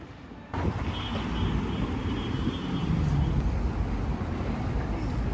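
Road traffic on a city street: cars passing with a steady, heavy low rumble that starts abruptly about a second in.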